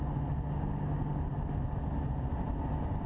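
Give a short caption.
OMC V6 two-stroke outboard motor running hard under way, with a steady engine note over wind and water noise.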